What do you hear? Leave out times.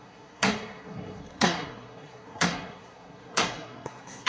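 Hammer blows on a steel liner driver, tapping a cylinder liner down into the bore of a Nissan UD diesel engine block.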